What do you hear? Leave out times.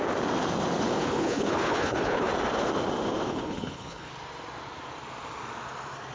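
Wind rushing over the microphone of a camera on a moving scooter, loud and steady.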